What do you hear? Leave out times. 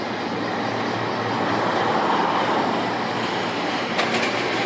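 EF200 electric locomotive hauling a long container freight train past at close range.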